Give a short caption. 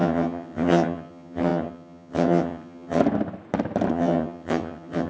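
Fireworks shells bursting in the air.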